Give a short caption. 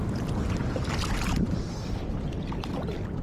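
Water splashing as a hooked snapper thrashes at the surface beside a kayak.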